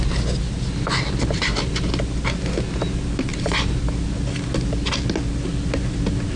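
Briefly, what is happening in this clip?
Retail box and packaging being handled.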